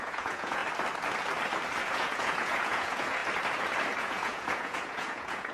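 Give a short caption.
Hand screwdriver driving the screws that close an angle grinder's cover: a steady, dense crackle of fine clicks.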